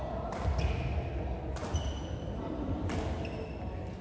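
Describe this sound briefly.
Badminton rally.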